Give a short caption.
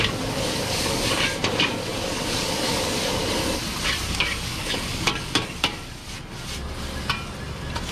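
Fried rice sizzling in a wok as a metal ladle scrapes and clanks against the pan.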